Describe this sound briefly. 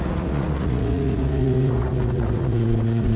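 Motorcycle engine running on the move.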